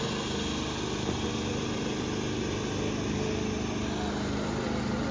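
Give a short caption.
Tractor engine running steadily, a continuous hum with no change in pitch or level.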